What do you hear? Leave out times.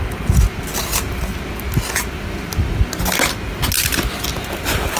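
Paper and plastic packaging crinkling and tearing as a cardboard parcel is unpacked.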